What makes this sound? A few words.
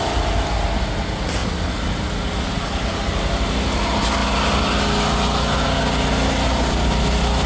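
engine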